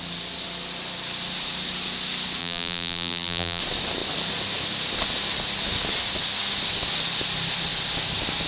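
Motorboat engine running steadily as the boat cruises along the river, growing slightly louder, with wind buffeting the microphone from about three and a half seconds in.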